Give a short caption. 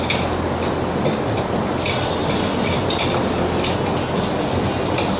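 Scattered light metallic clicks and taps as a G clamp is fitted and screwed tight onto a wooden board, over a steady low hum.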